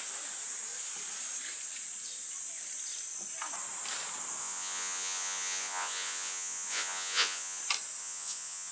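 Steady high-pitched insect buzzing, with scattered rustles and clicks from nylon tent fabric and poles being handled as a dome tent is struck; two sharper knocks about seven seconds in.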